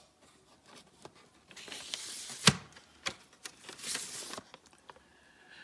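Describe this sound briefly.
Vinyl LP in a paper inner sleeve being handled and slid into a card jacket: paper and card rustling and scraping.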